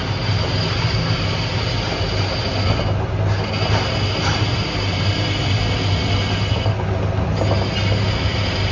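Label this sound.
machine tool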